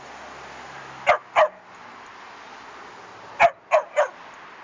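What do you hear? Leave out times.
Labrador retriever puppies barking in play: about a dozen short, sharp barks in quick pairs and threes.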